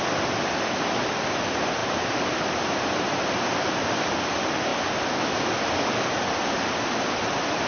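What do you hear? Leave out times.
Fast mountain stream rushing over rocks and small cascades: a loud, steady rush of water that does not change.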